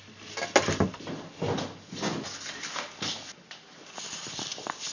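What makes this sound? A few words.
handling noise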